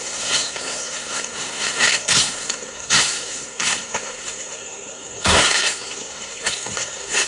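Footsteps crunching on dry bamboo leaves, with snaps of twigs and rustling undergrowth as a person pushes through ferns: a handful of separate crunches, the loudest about two-thirds of the way through.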